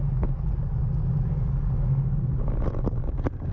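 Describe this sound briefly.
Wind buffeting a strap-mounted GoPro's microphone on a moving road bicycle: a steady heavy rumble, broken by frequent short clicks and knocks.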